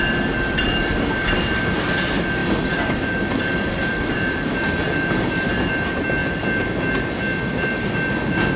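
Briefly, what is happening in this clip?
Union Pacific diesel locomotive's air horn blowing for a grade crossing.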